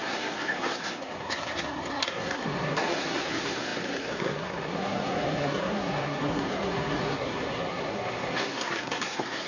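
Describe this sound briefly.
Arpal MB-60BD wood chipper with its small Weima petrol engine running while branches are fed in and shredded, the engine note mixed with the crackle of wood being chipped. The engine pitch shifts abruptly a few times.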